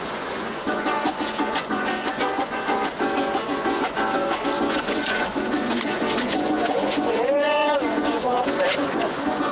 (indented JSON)
{
  "title": "Vera Cruz, Bogotá, Colombia - singer llanero",
  "date": "2012-05-17 10:05:00",
  "description": "Some one playing a cuatro in a public bus in Bogota D.C.",
  "latitude": "4.61",
  "longitude": "-74.07",
  "altitude": "2604",
  "timezone": "America/Bogota"
}